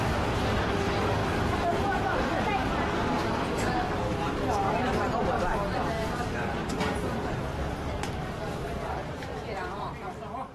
清水街, Tamsui Dist., New Taipei City - traditional market
Walking through the traditional market
Binaural recordings
Sony PCM D50 + Soundman OKM II